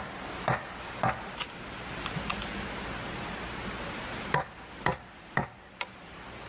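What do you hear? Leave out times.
Wood being chopped with a hand blade.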